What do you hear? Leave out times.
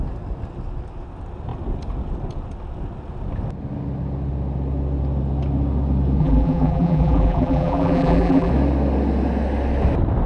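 Wind and road noise of a moving bicycle.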